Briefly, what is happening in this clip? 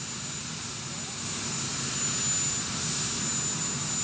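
Aircraft turbine engines running on an airport apron: a steady high whine over a continuous low rumble.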